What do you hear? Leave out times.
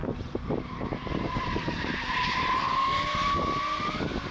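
Rear-wheel-drive Suzuki Swift drift car sliding with its engine revving up and down and its tyres squealing through the drift.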